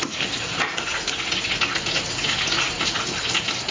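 Metal ladle stirring meatballs in thick tomato sauce in a stainless pot: steady sloshing with small clicks and scrapes against the pot. Near the end the sound drops out abruptly and a brief high-pitched beep sounds.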